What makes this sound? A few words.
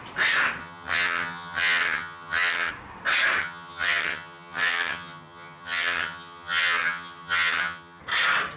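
animal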